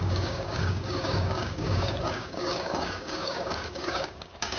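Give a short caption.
Metal spatula scraping and stirring semolina halwa in a metal kadai.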